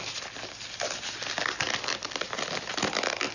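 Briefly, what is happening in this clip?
White rubber gloves being pulled on and handled close to the microphone: a steady crinkling and rubbing.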